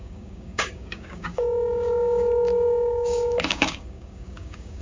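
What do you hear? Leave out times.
Telephone ringback tone of an outgoing call waiting to be answered.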